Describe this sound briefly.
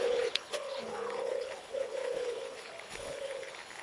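Doves cooing in a steady run of overlapping phrases, with faint short chirps from small birds.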